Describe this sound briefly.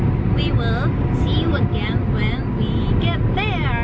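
Steady low road and engine rumble heard inside a moving car's cabin.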